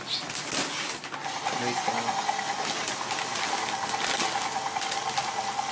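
Battery-powered toy rescue helicopter: a click less than a second in, then its small electric motor runs with a steady whine and a light ticking.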